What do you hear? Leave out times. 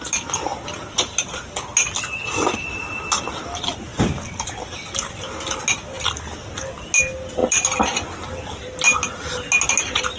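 Metal spoon clinking against a glass tumbler, a string of sharp, irregular clinks.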